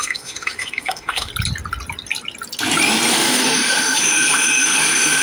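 Miniature mixer grinder's small electric motor starts about two and a half seconds in and runs steadily with a whine, grinding bread pieces into crumbs. Before it, light dripping water from a small fountain.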